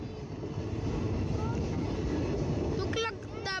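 Passenger coaches rolling past at close range, their wheels giving a loud, steady rumble on the rails.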